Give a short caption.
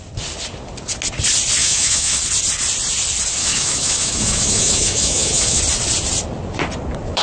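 Rubbing on a bare oak tabletop.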